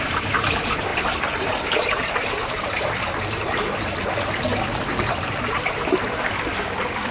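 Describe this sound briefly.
Water running steadily through an aquaponic system, trickling and splashing as it pours from the grow-bed drain pipes into the fish tank and from the inlet valves onto the clay pebbles.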